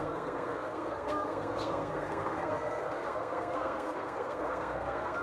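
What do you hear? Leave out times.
Steady background chatter of a large flock of laying hens in cages: many overlapping clucks and calls, with a few faint clicks.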